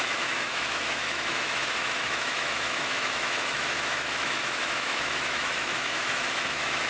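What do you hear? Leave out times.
Terraplane TD38 (Dongfeng) tractor's diesel engine running steadily as the tractor drives along, heard from the operator's seat.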